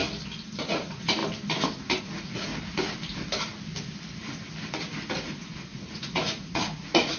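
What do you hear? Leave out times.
Tomatoes scraped on a metal grater over a metal bowl.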